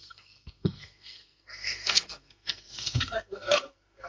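Rustling, scuffing and a few light knocks from a dog moving about close to a handheld phone, mixed with the noise of the phone being handled. The sounds come in short clusters, busiest in the second half.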